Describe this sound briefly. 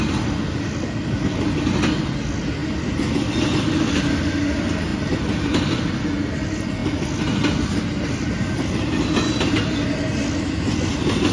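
Double-stack intermodal freight cars rolling past at steady speed: a loud, continuous rumble of steel wheels on rail, with recurring clicks as the wheels cross rail joints.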